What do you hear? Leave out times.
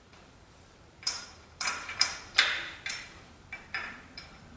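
Steel wrenches clinking and clanking against a nut and each other as a jam nut is tightened on a tracked mower's track-tensioning bolt, in irregular sharp metal strikes, some in quick clusters.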